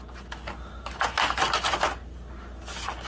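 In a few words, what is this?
plastic crinkling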